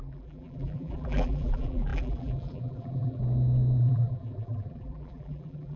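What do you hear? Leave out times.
Pickup truck engine running as it drives over a rutted dirt road, heard from inside the cab, with a few sharp knocks from bumps.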